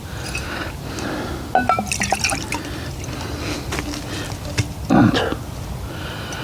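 Water poured from a bottle into a metal mug to rinse it out, splashing, with a sharp knock about one and a half seconds in.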